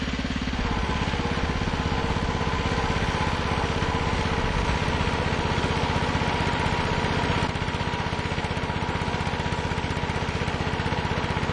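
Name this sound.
tractor engine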